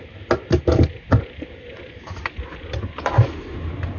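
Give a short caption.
Power cables being handled and a three-pin mains plug pushed into a wall socket: a string of sharp clicks and knocks with light rustling.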